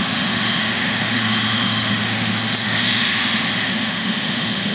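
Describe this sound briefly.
Boeing 777's twin jet engines running as it taxis and turns on the runway, a steady jet noise.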